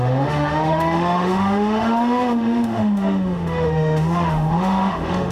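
Renault Twingo R2 rally car's four-cylinder engine heard from inside the cabin, pitch rising under acceleration to a peak about two seconds in, then falling and holding lower, with a short step up near the end. Tyres squeal through the corners.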